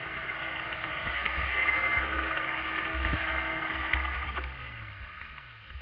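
Arctic Cat ZRT600 three-cylinder two-stroke snowmobile engine idling steadily, then shut off a little under four and a half seconds in, its pitch falling as it winds down to a stop.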